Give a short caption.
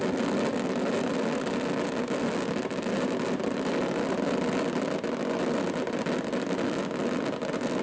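A dense daytime firework barrage.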